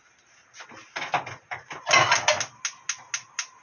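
Kitchen handling knocks and a cloth rustling, then a gas stove's spark igniter clicking about four times a second as the burner is lit.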